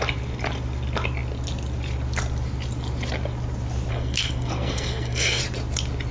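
Close-miked chewing of soft, sticky half-moon rice cake (banDal-tteok): scattered small wet mouth clicks, with one sharper click about four seconds in.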